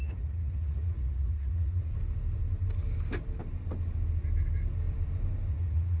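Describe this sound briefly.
GU Nissan Patrol rally car's engine running at low revs, heard from inside the cabin as a steady low drone while the car creeps forward.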